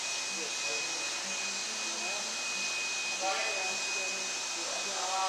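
Steady motor-like whir with a constant high-pitched whine running underneath.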